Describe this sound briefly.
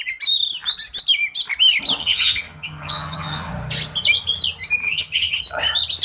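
Caged oriental magpie-robins (kacer) calling and singing in short rising whistles and chirps.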